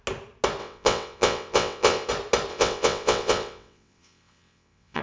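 Hammer carefully tapping a grease cap onto the wheel hub of a VW Golf 1 rear brake drum. A quick, even run of strikes, just under four a second, each with a short ring, stops a little before four seconds in, and one more strike follows near the end.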